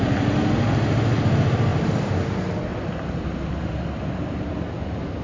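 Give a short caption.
Diesel engine and tyres of a heavy dump truck with a trailer, loaded with crushed concrete, driving past.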